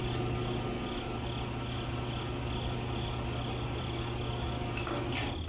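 Small electric motor of a miniature concrete mixer running, a steady buzzing hum with a faint regular pulsing as the drum turns. It stops just before the end.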